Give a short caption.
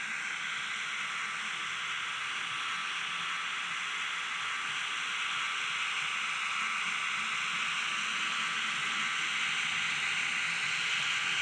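Märklin H0 model diesel locomotive running: a steady noise with no clear pitch that grows gradually louder.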